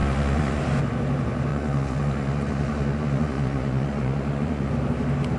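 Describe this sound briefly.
Diesel engines of boats passing on a river, a steady low chugging hum. The sound shifts abruptly a few times.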